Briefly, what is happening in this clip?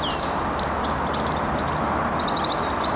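Birds singing in many quick chirps over a steady low rumble from a Class 66 diesel locomotive's two-stroke V12 engine working a freight train some way off.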